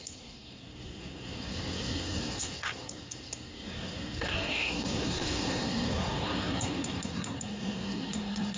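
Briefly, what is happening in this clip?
Light metallic clicking and ticking in quick runs: a thin steel tool tapping against a brass lock plug and its small pins as the pins are taken out.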